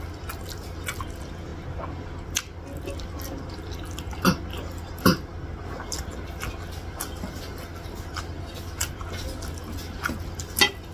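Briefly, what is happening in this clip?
Close-up eating sounds of rice and vegetable curry eaten by hand: wet chewing and mouth noises, with a few sharp clicks over a steady low hum.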